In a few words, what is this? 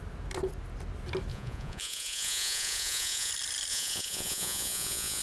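angle grinder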